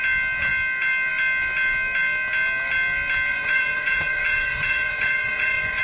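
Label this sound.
train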